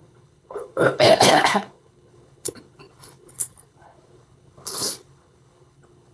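A woman coughing several times in quick succession just after swallowing a spoonful of soup, followed about three and a half seconds in by a single short breath.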